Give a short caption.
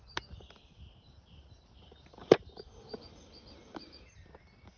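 Footsteps on a park path, irregular short crunches and clicks, with small birds chirping in short bursts and a low background rumble.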